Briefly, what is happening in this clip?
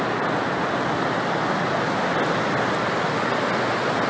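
Steady rushing of floodwater pouring through the open spillway gates of a concrete river dam and churning in the river below. The dam is releasing high flood flow after days of heavy rain.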